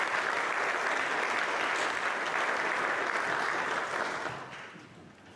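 Audience applauding, holding steady for about four and a half seconds and then dying away, with a single click near the end.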